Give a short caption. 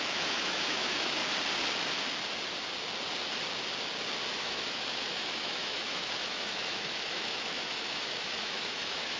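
Mountain waterfall running at peak snowmelt runoff: a loud, steady rush of falling water.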